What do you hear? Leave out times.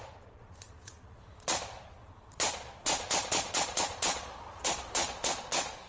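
Gunfire: about eighteen sharp shots in quick strings.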